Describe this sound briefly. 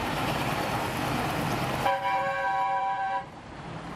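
Tractors' diesel engines running as they drive past.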